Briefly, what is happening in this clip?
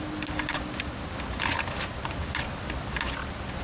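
Snap-off craft knife scoring across a 1 mm styrene strip against a steel ruler on a cutting mat.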